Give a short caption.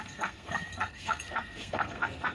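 Sheep pulling and chewing fodder at a wooden rack feeder.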